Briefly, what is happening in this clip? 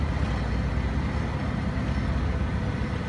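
Forklift engine idling steadily, with a few faint clicks over it.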